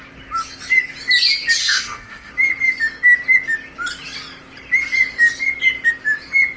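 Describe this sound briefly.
Cockatiel singing: a continuous warbling run of short whistled notes, broken often by sharper, louder chirps.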